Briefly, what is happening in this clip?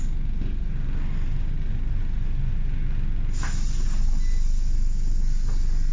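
Scania L94UB single-deck bus's diesel engine heard from inside the saloon, running on the move.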